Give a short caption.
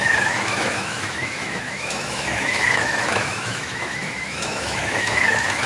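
Two electric slot cars, a Fly Martini Porsche 911 and a Scalextric Jägermeister Porsche 911, lapping the track. Their small motors and gears make a high whine that rises and falls in pitch as they speed up and slow down through the bends.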